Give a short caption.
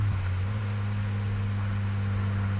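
Exhaust note of a Corsa's C20XE 2.0-litre 16-valve four-cylinder engine, picked up close to the exhaust while driving. The revs climb steadily under acceleration.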